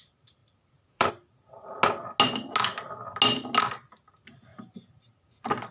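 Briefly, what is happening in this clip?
Marbles rolling down a wooden marble run and clattering into a wooden catch tray, in bursts of clicks and rattling with short quiet gaps between runs.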